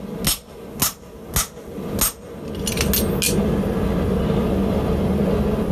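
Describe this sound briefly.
Hand hammer striking the top die of a blacksmith's guillotine tool to fuller a red-hot round bar: a few light metal clinks as the dies and bar are set.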